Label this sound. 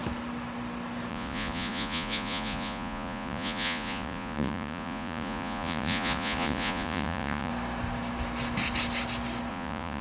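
knife cutting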